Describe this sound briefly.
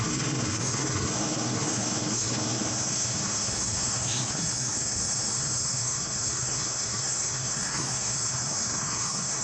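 Roadside ambience with motor vehicles passing.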